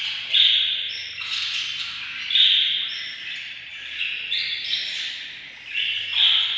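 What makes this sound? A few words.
budgie chick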